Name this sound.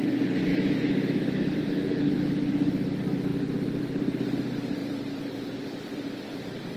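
vehicle engine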